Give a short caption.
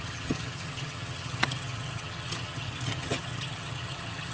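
Steady low hum of a camp water pump running, with scattered light clicks and scrapes from a knife cutting the spiny fins off a small bream on a wet wooden table.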